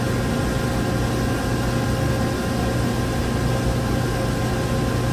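1997 Chevrolet pickup's 5.7 Vortec V8 idling steadily with a low hum, still cold and below operating temperature, its computer running in open loop.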